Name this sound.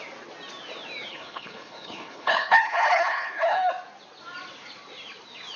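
rooster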